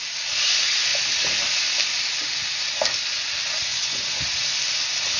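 Whole quail sautéing with onions and tomatoes in hot oil, sizzling steadily while a wooden spatula stirs them, scraping and tapping now and then against the frying pan, with one sharper knock about three seconds in.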